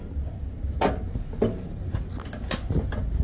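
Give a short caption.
A mounting screw being driven into the metal flange of a microwave oven's new magnetron: a run of small, irregular metallic clicks and taps from the screwdriver and screw against the sheet-metal chassis, over a low steady hum.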